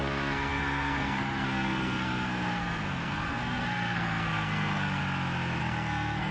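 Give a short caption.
Ducati Panigale 1199S's Superquadro V-twin engine heard from on board at track speed. The revs climb and fall through the gears.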